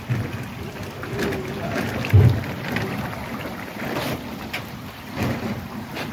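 Pond water sloshing and trickling around opened plastic fish bags, with scattered light splashes and plastic crinkling, and one soft low bump about two seconds in.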